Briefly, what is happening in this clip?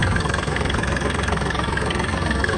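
Kubota L1-185 mini tractor's three-cylinder diesel engine idling steadily, heard close up beside the engine.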